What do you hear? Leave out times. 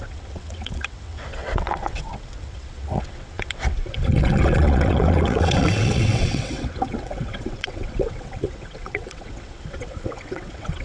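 Scuba diver breathing through a regulator underwater.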